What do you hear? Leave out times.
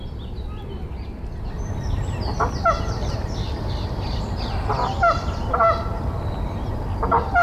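Geese honking.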